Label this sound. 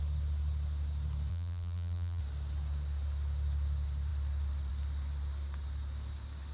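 engine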